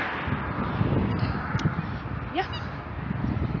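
Wind buffeting a handheld phone's microphone outdoors, a low, uneven rumble.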